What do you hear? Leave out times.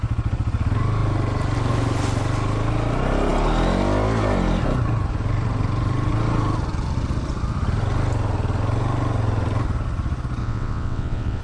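Motorcycle engine running at low speed on a rough dirt trail.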